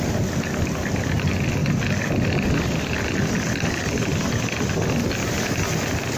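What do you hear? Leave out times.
A motorcycle underway: steady engine and road noise with a constant low rumble and no breaks.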